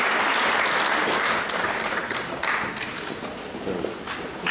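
Audience applause: many hands clapping, dying away gradually, then picking up again near the end.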